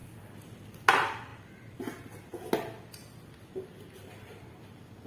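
Hard objects being handled and set down: a sharp clack about half a second in, a few lighter knocks after it, and another sharp clack near the end.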